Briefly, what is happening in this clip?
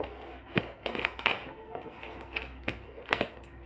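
Scissors cutting through packing tape on a cardboard box: a run of irregular sharp snips and crackles, with the tape and cardboard rustling.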